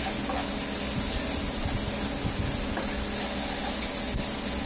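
Spaghetti sauce sizzling in a frying pan as it is stirred with a wooden spatula: a steady hiss with a few light knocks of the spatula against the pan.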